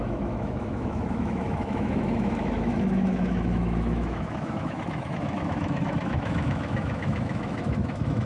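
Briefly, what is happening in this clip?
Leyland National single-deck bus driving slowly past at close range, its diesel engine running.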